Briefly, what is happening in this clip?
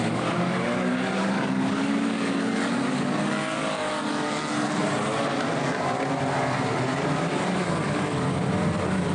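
Several banger-racing cars' engines revving and running together on the oval track, their pitches rising and falling as they accelerate and ease off.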